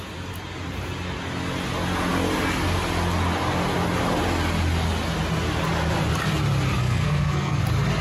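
Low motor vehicle engine rumble that grows steadily louder over the first few seconds and then holds.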